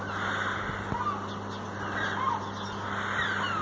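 A few faint bird calls over a steady low hum of outdoor background noise.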